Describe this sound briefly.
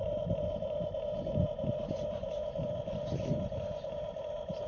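Electric motors and gears of a Huina radio-controlled excavator whining steadily as its boom and bucket move, over a low, uneven rumble.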